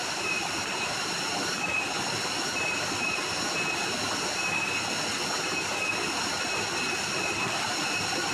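Small waterfall splashing steadily into a rocky stream pool: an even rush of water, with a faint high, steady tone breaking on and off behind it.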